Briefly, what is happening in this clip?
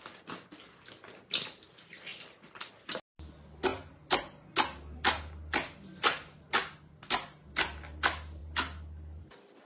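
Foamy green slime packed with small beads being pressed and squeezed by hand, giving irregular crackles and sharp pops.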